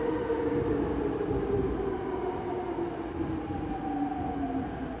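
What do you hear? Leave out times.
Seoul Subway Line 5 electric train running into an underground station as it brakes: a rumble with a whine that falls steadily in pitch as it slows.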